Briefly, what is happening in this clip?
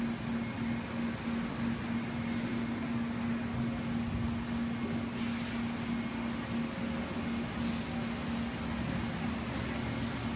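Industrial plant machinery running loudly and steadily.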